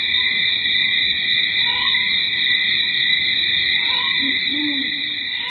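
A steady, high-pitched insect chorus of the cicada or katydid kind, with a few faint chirps. From about four and a half seconds in there is a run of short, low calls.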